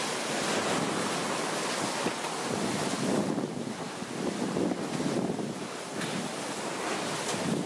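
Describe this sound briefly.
Wind of Super Typhoon Yolanda (Haiyan) at landfall, blowing hard and unbroken with driving rain.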